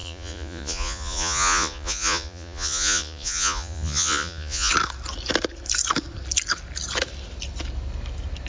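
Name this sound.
frost scraping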